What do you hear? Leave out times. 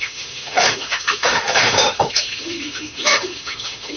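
Cooking spoon stirring parboiling rice in an aluminium pot on a gas stove, with small scrapes and clicks.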